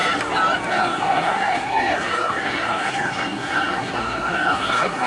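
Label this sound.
starting pistol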